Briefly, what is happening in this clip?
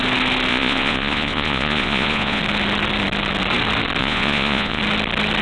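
Motorcycle engine heard from a camera mounted on the bike.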